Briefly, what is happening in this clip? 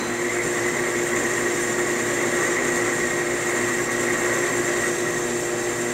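Metal-turning lathe running at a steady speed, its motor and gearing giving a steady whine of several even tones.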